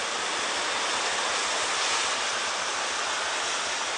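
Truck driving on a rain-soaked road: a steady rushing hiss of tyre spray and rain, with a faint low engine rumble underneath.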